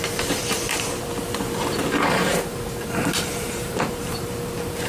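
Hands handling an old RC model airplane's fuselage: a few light clicks and taps with a brief scraping rustle a little past two seconds in, over a faint steady hum.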